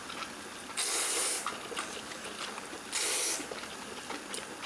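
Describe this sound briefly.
People loudly slurping mouthfuls of instant ramen noodles, about nine slurps over a steady low hiss.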